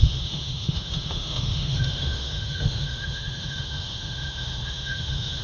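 Wind buffeting the microphone of an onboard camera on a Nacra F18 sailing catamaran under way, over a steady hiss of water rushing past the hulls, with a faint thin whistle through the middle of the stretch.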